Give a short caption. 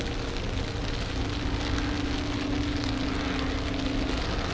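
Rainy city street ambience: a steady hiss of rain and wet traffic, with a low steady hum underneath.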